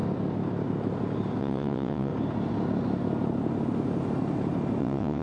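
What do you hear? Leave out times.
Large RO-RO cargo ship's engine machinery running as it manoeuvres away from the quay: a loud, steady low drone with several held hum tones.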